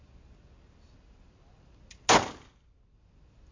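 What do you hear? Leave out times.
Revolver shots fired one at a time by several shooters.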